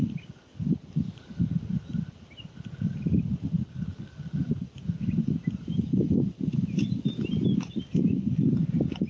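Irregular low rumbling of wind buffeting the microphone by the water, with faint bird chirps in the background and a sharp click near the end.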